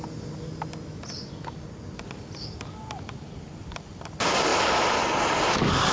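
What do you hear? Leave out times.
A miniature black-powder cannon going off in several short cut-together takes.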